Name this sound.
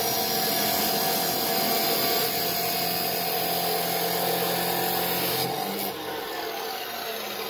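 abrasive chop saw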